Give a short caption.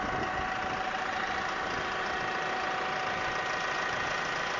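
McCormick X4.50 tractor's diesel engine idling steadily.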